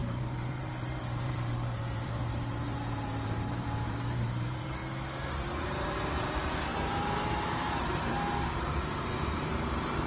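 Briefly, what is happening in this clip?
Engine of a military armoured vehicle running under way, heard from on top of the vehicle.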